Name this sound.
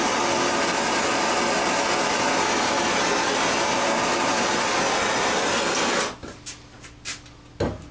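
gas torch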